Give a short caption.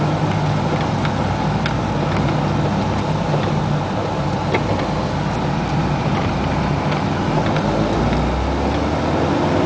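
Cabin sound of a 1988 Isuzu Trooper driving on wet pavement: a steady engine hum with road and tyre noise.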